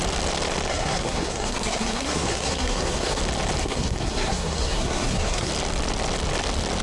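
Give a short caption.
Steady wind rush over the microphone of a camera moving at speed, with a constant low engine hum and tyre noise on concrete road underneath.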